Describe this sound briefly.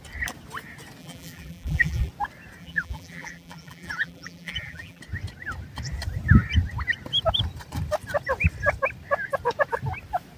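Young grey francolins giving soft clucks and short high chirps.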